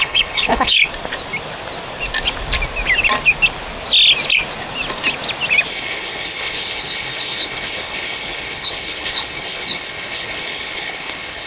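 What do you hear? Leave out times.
Chickens calling.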